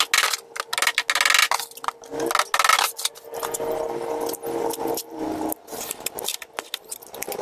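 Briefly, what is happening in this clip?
Hammer driving small nails into a plywood panel on a wooden frame: a series of sharp metallic taps in irregular runs.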